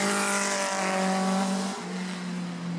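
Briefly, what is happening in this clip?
Historic Grand Prix racing cars passing at speed one after another. Each engine note swells, and its pitch rises and falls as the car accelerates and changes gear.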